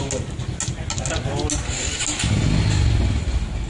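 Wooden chess pieces clicking against a wooden board and against each other: about five sharp, separate clicks in the first two and a half seconds. From about halfway through, a low steady rumble comes in underneath.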